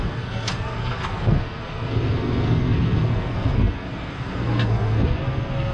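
Tractor towing two loaded grain trailers on the road: a steady engine and rolling rumble, with a few sharp knocks and rattles.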